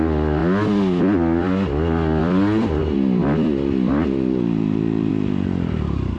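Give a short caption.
Four-stroke motocross dirt bike engine ridden hard, its pitch repeatedly climbing and dropping back as the throttle opens and shuts and the rider shifts gears. Short clattering knocks come and go over it.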